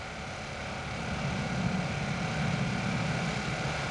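Distant jet engine rumble from four F-16 fighter jets flying in diamond formation, a steady low sound that swells a little from about a second in.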